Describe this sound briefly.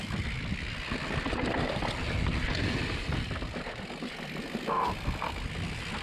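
Full-suspension mountain bike descending fast over rock slabs and dirt: a steady rolling noise from the tyres, broken by frequent irregular knocks and rattles as the bike goes over bumps.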